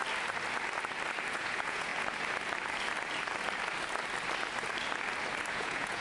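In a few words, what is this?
applause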